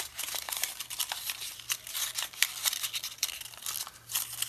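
Origami paper rustling under the fingers as it is creased and folded: a quick, irregular run of small crisp paper clicks, with a faint steady low hum underneath.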